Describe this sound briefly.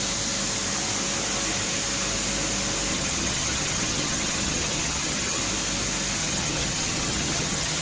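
Waste-plastic PP/PE separating machinery running: a loud, steady mechanical noise with a constant high whine and a low hum, unchanging throughout.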